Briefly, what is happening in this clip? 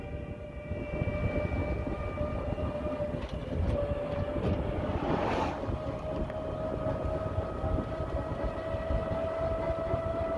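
Riding in an auto-rickshaw: a steady high motor whine that rises slowly in pitch over road rumble and wind.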